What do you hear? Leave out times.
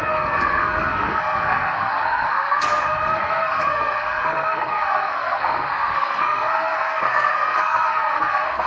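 Several emergency-vehicle sirens wailing at once, their rising and falling tones overlapping out of step, over a low rumble of vehicle noise.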